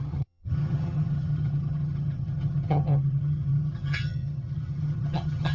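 A steady, loud low mechanical drone that starts about half a second in and stops suddenly, with a few light clicks and a short metallic clink over it a little past the middle.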